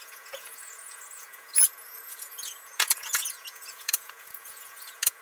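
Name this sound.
food processor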